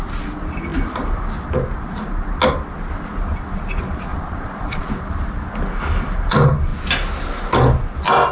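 Bull gear of a Bridgeport milling machine head being turned and worked down onto its keyed shaft by hand, metal parts clinking and knocking against each other a handful of times, with three louder knocks in the last few seconds.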